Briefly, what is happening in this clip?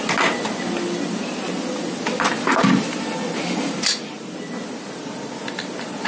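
Scattered clicks and knocks of an uklik pump air rifle's parts and tools being handled during disassembly.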